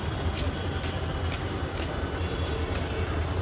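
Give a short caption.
Diesel-electric locomotive standing with its engine idling, a steady low rumble.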